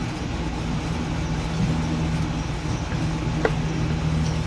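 Steady low hum over a low rumble, with one brief faint squeak about three and a half seconds in.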